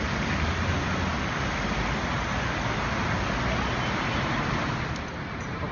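Steady city street traffic noise, with no single vehicle standing out.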